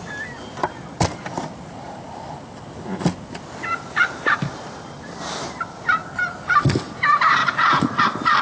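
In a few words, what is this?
turkey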